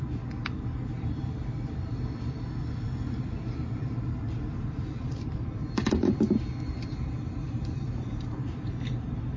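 Small clicks of a Phillips screwdriver working the terminal screws in a hair clipper's plastic cord end cap. About halfway through comes a short clatter of several knocks, as the screwdriver is put down on the countertop. A steady low hum runs underneath.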